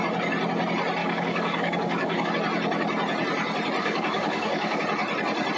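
Log bandsaw mill running steadily: a constant hum under dense mechanical noise.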